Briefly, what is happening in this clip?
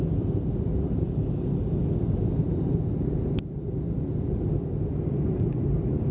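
Steady low rumble of engine and airflow noise inside the cabin of an Airbus A320-214 descending on approach, with a few faint clicks.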